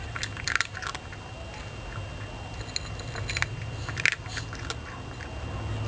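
Cat crunching dry kibble from a bowl: irregular crisp crunches, loudest about a second in and again past four seconds, over a steady low hum.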